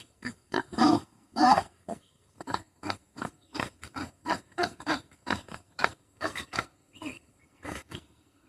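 Pig grunting in a quick series of short grunts, about two or three a second, with a couple of louder, longer ones a second or two in.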